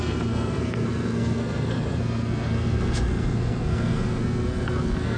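Steady low machine hum holding several constant pitches, with a few faint ticks.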